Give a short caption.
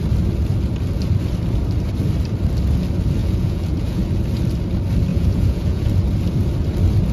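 Steady cabin noise of a car driving on a wet highway in the rain: a deep rumble of tyres and road with a hiss of spray and rain on the windshield, with faint scattered ticks of raindrops.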